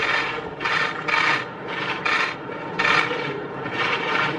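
Many press camera shutters firing in quick rattling bursts, several cameras overlapping, about two or three bursts a second.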